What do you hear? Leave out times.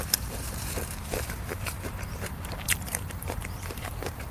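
A person chewing and biting food close to the microphone.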